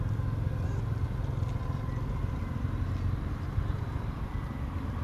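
Steady low rumble of outdoor background noise, with faint thin tones above it.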